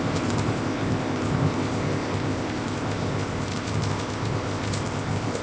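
Induction cooktop heating oil in an iron kadai: a steady hiss, with a low hum pulsing on and off about twice a second and a few faint high ticks.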